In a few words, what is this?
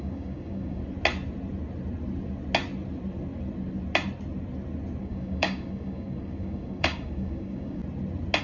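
metronome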